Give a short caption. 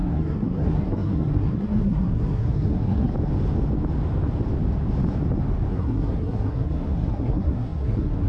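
Steady wind noise on a car-mounted GoPro's microphone, over the low steady drone of a Dodge Challenger R/T's 5.7-litre HEMI V8 cruising slowly.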